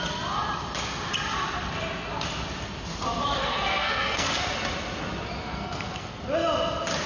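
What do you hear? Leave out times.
Badminton rally: sharp racket strikes on a shuttlecock at irregular intervals, with players' voices and footwork, echoing in a large indoor hall.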